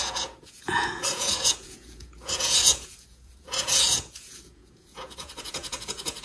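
Scratch-off lottery ticket being scratched: a series of separate scraping strokes across the coating, then a quicker run of short scrapes near the end.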